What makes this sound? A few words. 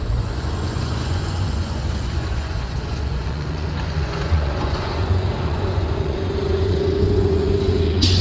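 truck engine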